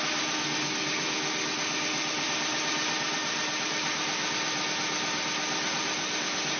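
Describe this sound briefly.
Halm-Jet envelope printing press running at a steady pace: an even, loud mechanical din with a constant high whine over it.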